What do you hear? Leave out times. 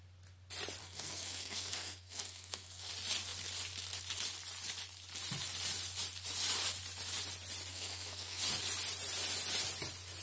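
Clear plastic packaging crinkling and rustling as a nylon bow case is pulled out of its plastic bag.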